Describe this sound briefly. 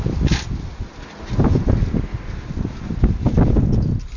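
Husk of a roasted ear of corn being peeled back by hand: dry husk rustling and tearing, with several sharp crackles spread through the clip.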